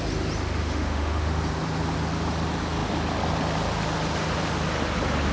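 Boat motor running steadily with a low hum, over a hiss of water. A few faint, short high chirps about half a second in.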